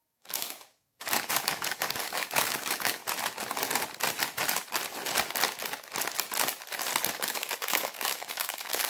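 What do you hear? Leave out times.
Foil-lined plastic snack packet crinkling and rustling as hands handle it and tear it open.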